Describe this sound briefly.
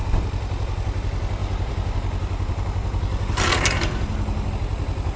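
Sport motorcycle's engine idling with a steady, even low pulse as the bike creeps slowly into a parking spot.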